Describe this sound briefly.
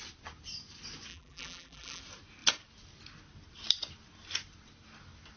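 Spring-loaded desoldering pump (solder sucker) at work on a circuit board's solder joints: scratchy handling noises.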